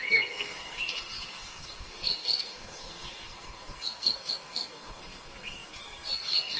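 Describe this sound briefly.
Wild songbirds singing and calling: overlapping bursts of short chirps, trills and whistled phrases, with no pause longer than a moment, over a faint steady outdoor background.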